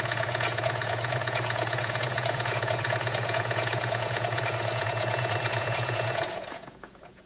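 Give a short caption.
Vintage Kenmore model 1941 convertible free-arm sewing machine stitching fabric at a steady speed with a fast, even rhythm; freshly serviced, it runs smoothly.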